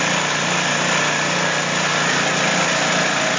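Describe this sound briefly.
Small engine of a motorized grape press running steadily at a constant speed, driving the press's slotted steel drum round.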